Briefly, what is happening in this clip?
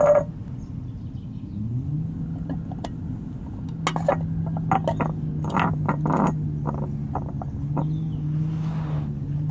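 Light clinks and scrapes of a glass jam jar and its metal lid being handled and set down on paving as a clear plastic bleed pipe is fed through the hole in the lid.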